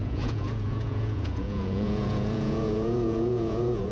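UTV engine running hard, its pitch wavering and shifting with the throttle, with a couple of short knocks in the first second or two.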